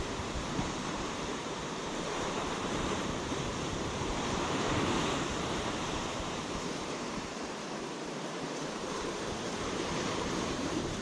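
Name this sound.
ocean waves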